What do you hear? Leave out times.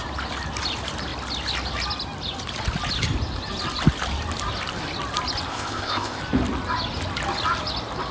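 Ducks bathing in a shallow muddy puddle: water splashing, sloshing and dripping continuously as they dip and flap, with a few soft duck calls now and then.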